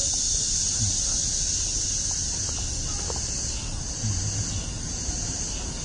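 Insects in the street trees trilling in a steady, high-pitched chorus that eases a little about halfway through.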